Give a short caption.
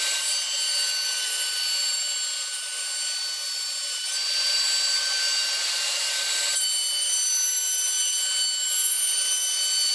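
CNC router with a 1/2" straight carbide bit spinning at 20,000 rpm, cutting an arch along a wooden table rail: a steady high-pitched whine with cutting noise.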